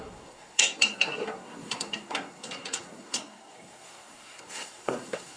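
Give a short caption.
Pipe wrench and adjustable wrench working black iron gas pipe fittings loose: scattered metallic clicks and knocks as the jaws grip, slip and are reset on the pipe.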